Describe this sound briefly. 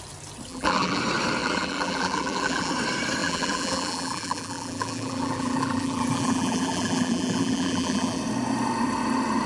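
Ice cubes clattering from a refrigerator's ice dispenser and being pushed into a sink drain.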